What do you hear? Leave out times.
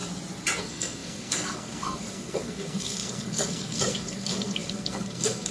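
Kitchen water sloshing and splashing, with scattered clicks and clinks of utensils throughout and a low steady hum under it.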